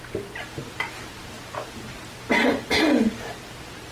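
A woman coughing twice in quick succession, about two and a half seconds in, while she is losing her voice. A few faint small sounds come before the coughs.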